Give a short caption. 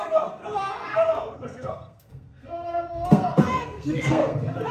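Voices calling out and shouting around a kickboxing ring, too jumbled to make out.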